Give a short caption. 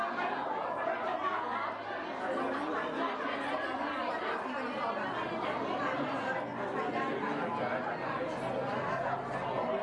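Steady hubbub of many people talking at once in a large hall, overlapping conversations with no single voice standing out.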